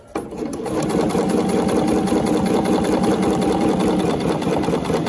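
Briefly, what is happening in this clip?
Bernina 770 domestic sewing machine stitching at a steady speed during free-motion ruler quilting.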